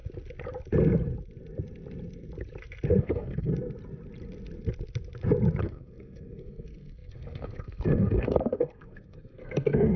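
Muffled underwater water noise heard through a camera housing, swelling into a rushing, gurgling surge every two to three seconds as the diver swims over the reef.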